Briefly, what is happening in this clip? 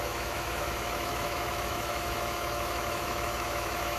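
Diesel engine of a jet fuel tanker truck idling steadily.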